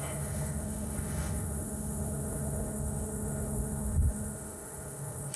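A Mathews Phase 4 compound bow set at 70 pounds shooting an arrow, with a sharp snap of the string released near the end, followed a split second later by a second sharp crack as the arrow strikes the target. A dull bump comes a little earlier.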